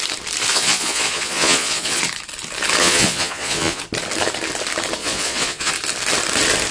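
Clear plastic packaging crinkling as a bag of bagged diamond-painting drills is handled and pulled open, busiest about three seconds in.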